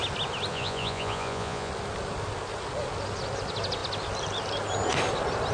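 A single sharp shot, about four and a half seconds in, from a Silverback SRS spring-powered bolt-action airsoft sniper rifle.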